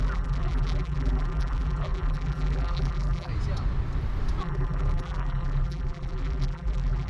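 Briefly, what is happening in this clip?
Car interior noise while driving: a steady low rumble of engine and tyres on the road heard inside the cabin, with scattered faint clicks.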